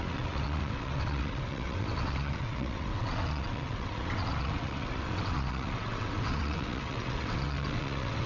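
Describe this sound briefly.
A heavy vehicle engine running loudly and steadily, deep and pulsing, with no let-up.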